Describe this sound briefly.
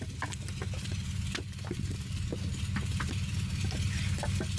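Wet clay being worked by hand and pressed into a brick mould, giving irregular soft slaps and clicks over a steady low rumble.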